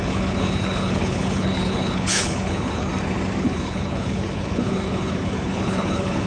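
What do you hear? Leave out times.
Rough-terrain forklift's diesel engine running.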